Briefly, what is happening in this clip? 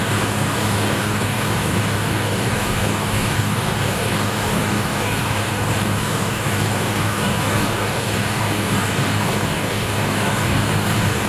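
Pilatus PC-6 Porter's turboprop engine and propeller heard from inside the cabin: a steady, unchanging drone with a low hum, as the aircraft descends towards the landing strip.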